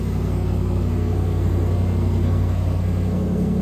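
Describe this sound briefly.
2010 Dodge Ram 1500's 4.7-litre V8 idling steadily.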